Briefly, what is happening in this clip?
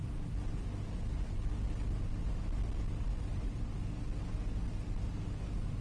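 Diesel engine of a Palle Velugu bus running steadily at cruising speed, heard from inside the cabin. A constant low hum sits under steady road and wind noise.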